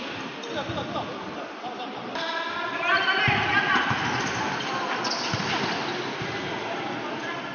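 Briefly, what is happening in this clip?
Futsal ball being kicked and thudding on the hard indoor court, a few sharp knocks, with players shouting over it in a large sports hall.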